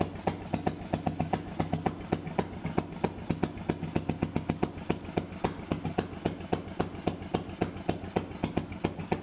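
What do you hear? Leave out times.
1949 Fairmont two-cycle single-cylinder railway engine running steadily, firing with an even, rapid beat of sharp exhaust pops.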